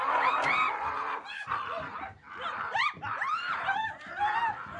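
Several dogs whining and yelping: many short, high-pitched cries that rise and fall, overlapping one another.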